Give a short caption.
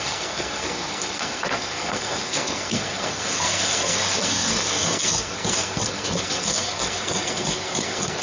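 Large steel tailor's shears cutting through shirt cloth.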